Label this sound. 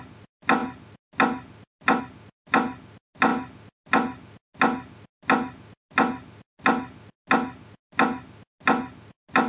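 percussion beat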